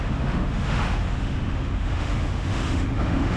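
Wind buffeting the microphone over the steady drone of twin outboard motors and the rush of the boat's wake.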